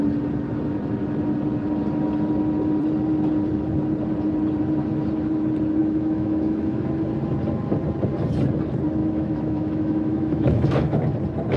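Forklift running while being driven, a steady mechanical hum with rough low rumbling from the wind buffeting the microphone. A few short clicks and knocks come near the end.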